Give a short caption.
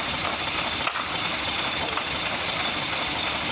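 Waterous steam fire engine running as a pumper, a loud steady hiss and rush of steam and machinery.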